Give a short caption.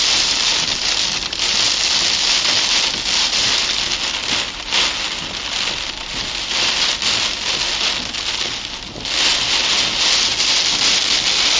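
Heavy rain beating on a car's windshield and roof, heard from inside the cabin: a dense, steady rush of fine pattering.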